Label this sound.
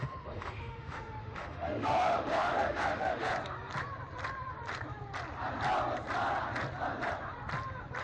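crowd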